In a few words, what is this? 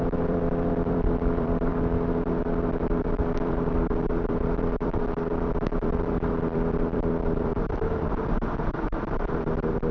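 car exhaust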